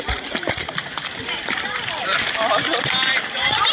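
Indistinct voices in the background, with a few short, sharp knocks scattered through.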